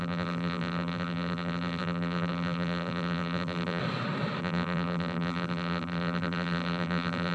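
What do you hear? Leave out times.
Gas brazing torch flame hissing steadily while silver-brazing a refrigerator condenser tube joint.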